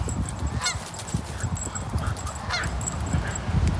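Geese honking, a couple of short calls, over a low steady rustling.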